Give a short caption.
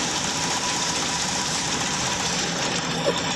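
Single-cylinder diesel engine running steadily, driving a multipurpose chopper-grinder.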